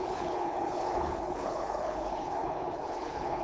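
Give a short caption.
Cabin noise of an SMRT C151B metro train running through an underground tunnel.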